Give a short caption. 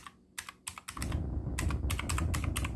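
Round plastic keys of a desktop calculator being pressed in quick runs of clicks, broken by a few short pauses.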